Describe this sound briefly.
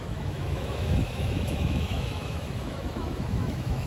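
Busy pedestrian street ambience: passers-by talking over a deep rumble that comes and goes.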